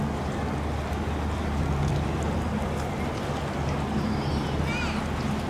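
Steady low drone of a boat engine over an even wash of background noise, with a few short, high, wavering chirps about three and a half to four and a half seconds in.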